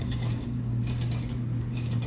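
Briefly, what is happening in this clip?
Guinea pigs chewing hay: a steady run of small, rapid crunching clicks over a low steady hum.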